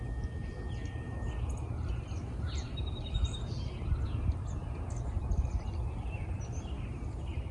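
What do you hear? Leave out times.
Dawn chorus: many small birds chirping and calling.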